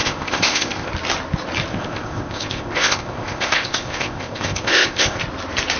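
Plastic courier mailer bag crinkling and rustling in irregular bursts as it is handled and slit open with a utility knife.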